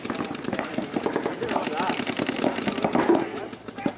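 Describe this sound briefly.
Paintball markers firing in rapid strings of pops, with players' voices shouting over them.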